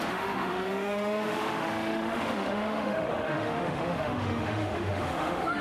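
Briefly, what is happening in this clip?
Several banger-racing cars' engines revving together on a dirt track, their pitches rising and falling and overlapping as the cars race and jostle.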